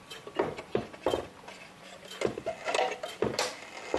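Mantel clock movement clicking and ticking at an uneven pace, several of the clicks leaving a faint metallic ring.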